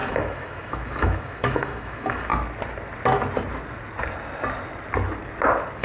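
A wooden spoon stirring chopped raw vegetables in a stainless steel pot, clacking against the pot and the vegetables in irregular sharp knocks, roughly two a second, the loudest about five and a half seconds in.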